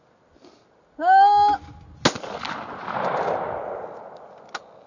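A shooter calls "pull" loudly about a second in. About a second later a single 12-gauge shot from a Perazzi DB81 over-under trap gun cracks and rolls away in an echo that fades over about two seconds. Small clicks follow as the gun is broken open.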